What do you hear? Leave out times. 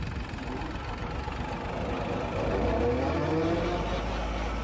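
John Deere 750 compact tractor's three-cylinder diesel idling.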